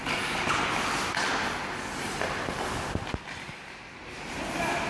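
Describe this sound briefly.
Ice hockey skates scraping and hissing across the rink ice.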